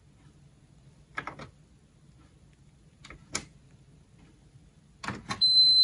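Hotpoint tumble dryer's programme selector dial clicking as it is turned, in small groups of clicks. Near the end the control panel gives one steady high beep lasting about a second.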